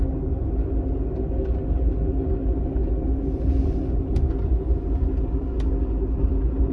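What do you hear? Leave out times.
Amtrak Superliner sleeper car running along the line, heard from inside the roomette: a steady low rumble with a faint hum and a few sharp clicks from the running gear.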